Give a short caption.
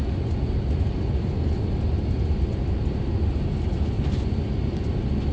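Steady low rumble of an Airbus A350-900 heard from inside the passenger cabin, with no distinct events.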